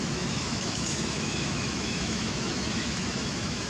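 Steady outdoor background noise, an even rushing hiss with no clear rhythm or pitch, and a faint click about a second in.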